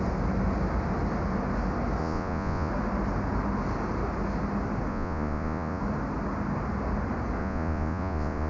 Soundscapes > Urban
081 SANTACLARA TUNNEL TRAFFIC CLAPS 1
claps, tunnel